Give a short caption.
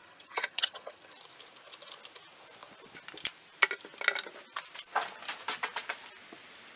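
Scattered light clicks, clinks and knocks of a steel sword tang and walnut handle pieces being handled and fitted together.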